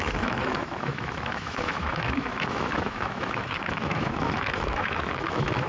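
Outdoor wind rumbling on a phone's microphone, with steady noise and many scattered small crackles.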